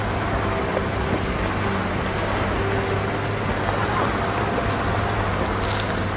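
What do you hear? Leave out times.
Nissan Patrol Y60 off-roader driving with its engine running steadily. It gives a low, even drone whose pitch holds constant throughout.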